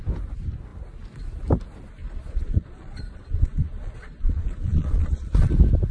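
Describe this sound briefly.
Phone microphone muffled against a fabric hoodie: irregular rubbing and handling noise, with wind on the microphone.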